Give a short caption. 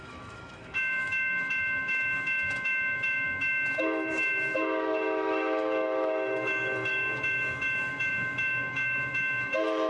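Passenger train's multi-chime air horn blowing a long string of drawn-out blasts, one after another with only short breaks, as the train approaches on street-running track.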